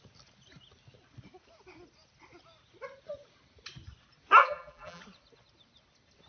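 An American bully puppy barking once, a short bark about four and a half seconds in.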